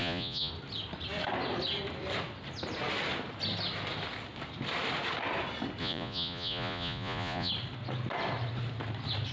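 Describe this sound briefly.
Hollow clay bricks being handled and set down on a wall, giving irregular knocks and scrapes, with small birds chirping repeatedly in the background.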